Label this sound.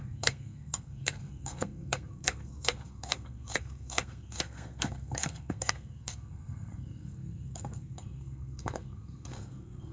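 knife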